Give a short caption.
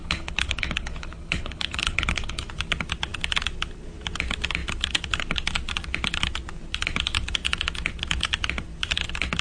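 Mechanical keyboard with lubed Akko CS Jelly Black linear switches, plate foam and case foam being typed on fast.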